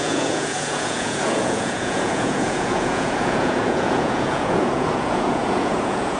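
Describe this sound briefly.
Shonan Monorail 5000-series suspended monorail train pulling out of the station.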